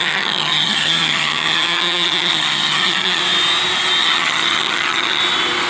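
450-size quadcopter's four brushless motors (750 kV) spinning 10-inch propellers spool up with a rising whine as it lifts off, then hold a steady pitch as it hovers.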